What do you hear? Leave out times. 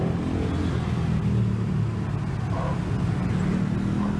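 Dense road traffic, mostly motorcycles and cars, passing close by.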